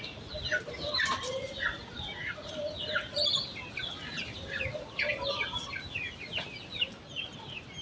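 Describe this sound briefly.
A flock of chickens clucking while feeding.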